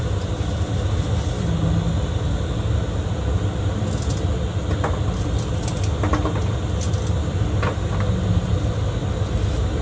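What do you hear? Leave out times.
Steady low rumble throughout, with scattered light clicks and rustles as leafy greens are handled and pushed into a basin of salted water.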